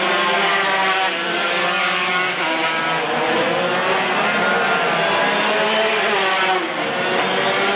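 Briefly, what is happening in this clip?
Several Yamaha RX-King two-stroke race motorcycles running hard together, their engines overlapping and rising and falling in pitch as the riders roll the throttle on and off.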